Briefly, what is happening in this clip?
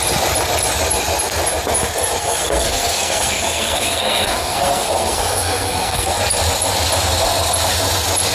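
Motorized LEGO train running on plastic track, its wheels rolling over the rails, with steam-locomotive sound played through the small speaker of an ESU LokSound 5 decoder.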